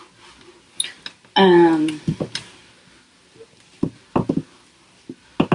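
Handheld eraser wiping a whiteboard: quiet, with a handful of short taps and knocks from the eraser against the board. About one and a half seconds in comes a brief pitched sound that falls in pitch.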